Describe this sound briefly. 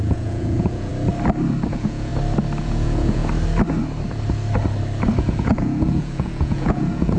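Side-by-side UTV engine running under way on a dirt trail.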